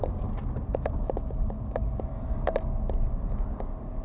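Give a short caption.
Car driving, heard from inside the cabin: a steady low rumble of engine and road, with irregular clicks and knocks scattered through it.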